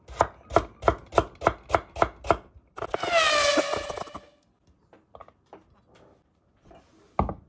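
Chef's knife slicing a carrot on a wooden cutting board: about eight quick, even chops, roughly three a second. About three seconds in, a loud rushing sound with tones falling in pitch takes over for over a second. After that come a few faint taps and a single knock.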